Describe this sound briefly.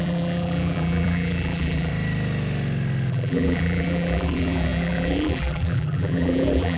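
1985 Honda Magna 700's V4 engine running and revved by hand at the throttle.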